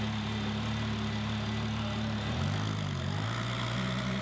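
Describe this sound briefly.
Ferrari LaFerrari's V12 engine idling steadily.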